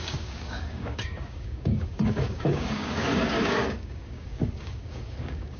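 A long-handled tool knocking and scraping on the wooden floor and boards of a chicken coop as old bedding is cleaned out: a few sharp knocks a little over one and a half seconds in, then about a second of scraping, and one more knock about four and a half seconds in.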